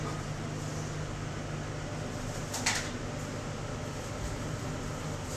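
Steady low mechanical hum filling the kitchen, with a single sharp clink of a dish or utensil about two and a half seconds in as meat is laid out on plates.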